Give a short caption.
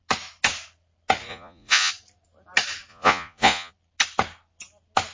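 Heavy cleaver chopping beef on a wooden log chopping block.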